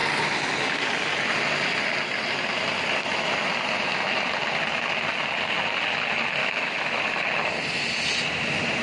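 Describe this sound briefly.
Plastic water jet ejector running, its outlet discharging a steady rushing, hissing stream of air-laden water into a water tank.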